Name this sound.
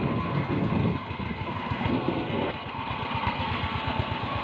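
boat engine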